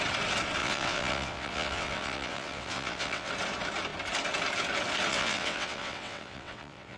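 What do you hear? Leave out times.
Heavy downpour.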